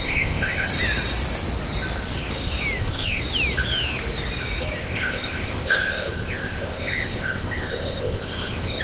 Calm atmosphere with turtledoves and crickets recorded in early-morning in Atlantic forest during winter in Brazil (Serrinha do Alambari)recorded with ORTF Schoeps microphones in Sound-devices Mixpre-6